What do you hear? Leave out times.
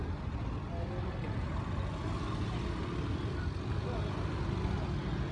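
Steady low rumble of motor scooter and motorcycle engines running close by, with people's voices mixed in.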